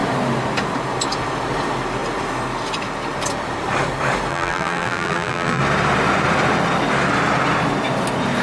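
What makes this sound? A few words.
tractor engine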